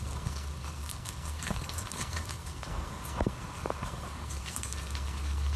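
Guinea pigs chewing chopped vegetables: faint scattered crunching and clicking, with one louder knock about three seconds in, over a low steady hum.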